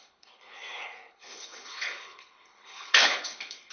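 A person hissing breaths in and out through clenched teeth, reacting to an extremely sour Warheads candy. About three seconds in there is one loud, sharp knock, followed by a few lighter clicks.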